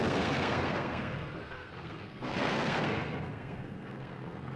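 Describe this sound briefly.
Bombing-raid soundtrack: aircraft engines droning, falling bomb whistles, and heavy explosions.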